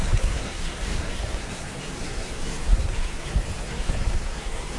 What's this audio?
Soundscapes > Urban
Typhoon Ragasa No.10 in Hong Kong
Recorded under Hong Kong Tropical cyclone warning signal No.10 at 24th Sep, 2025.